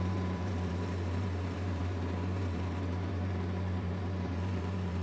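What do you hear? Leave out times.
Kubota M5700 tractor's diesel engine running steadily under load as the tractor drives up a steep driveway.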